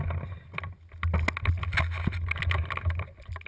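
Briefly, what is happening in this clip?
Wind and handling noise on a marker-mounted action camera: a steady low rumble with rustling, broken by short pauses and scattered sharp clicks.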